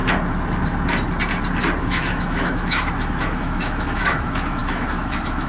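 Semi-trailer landing legs being wound down by hand crank, with repeated irregular clicks from the crank gearing, over the steady hum of the prime mover's engine idling.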